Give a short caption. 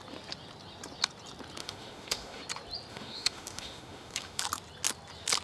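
People eating crispy fried chicken by hand.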